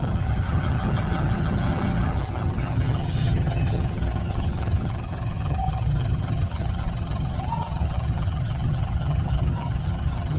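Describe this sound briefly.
Diesel engines of a dump truck and bulldozer running at work.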